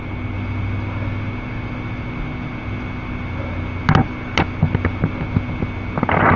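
A heavy knock and then a run of sharp clicks about three and a half seconds in, with a brief rustling crackle near the end, over a steady electrical hum.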